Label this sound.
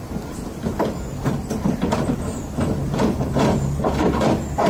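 roof box clamp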